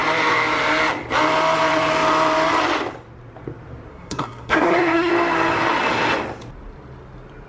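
Handheld immersion blender whizzing milk and strawberries in a plastic jug. It runs for about three seconds with a brief stutter, stops, then runs again for about two seconds before switching off.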